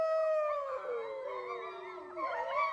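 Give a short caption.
A pack of wolves howling.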